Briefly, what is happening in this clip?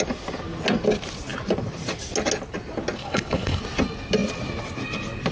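Metal wiper linkage parts clicking and knocking as the linkage arm is worked by hand onto a car's wiper motor crank: irregular small metallic clinks and taps.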